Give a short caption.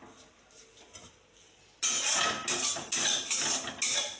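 Steel cookware and utensils clattering.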